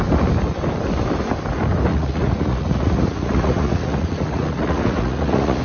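Waterfall rushing steadily, with wind buffeting the microphone.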